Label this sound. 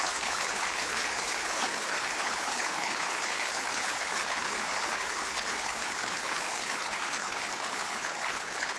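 crowd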